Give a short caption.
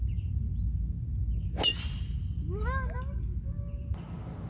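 Two golf tee shots with a metal-headed driver.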